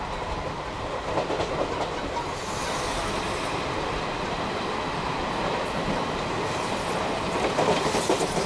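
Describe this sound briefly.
ICF passenger coach wheels running over the track at speed, with a steady rumble and a clickety-clack of wheel beats.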